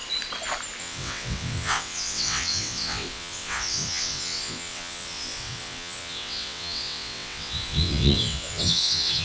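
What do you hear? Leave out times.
Several songbirds chirping and singing, short high-pitched calls and trills overlapping throughout.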